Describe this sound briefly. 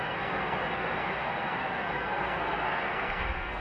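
Airbus A380's four Rolls-Royce Trent 900 turbofans running at low power as the airliner turns to line up on the runway: a steady jet rumble and hiss.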